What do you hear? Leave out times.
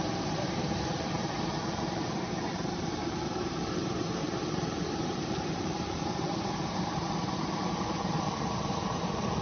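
Steady hum of an idling engine over a constant din of street noise, with no break or change.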